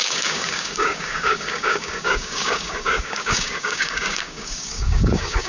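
A dog panting in quick, even breaths, about three or four a second. Scattered small clicks run through it, and a brief low rumble comes about five seconds in.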